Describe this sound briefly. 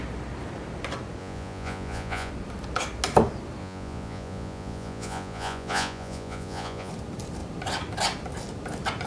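Metal palette knife scraping and tapping against a painted board and palette while spreading paint: clusters of sharp clicks.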